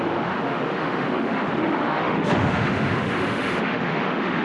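Steady aircraft engine noise, an even rushing sound with a slight low swell about halfway through.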